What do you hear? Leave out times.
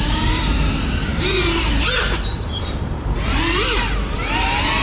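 GEPRC CineLog35 ducted FPV quadcopter flying, its motors and propellers whining and sweeping up and down in pitch as the throttle changes.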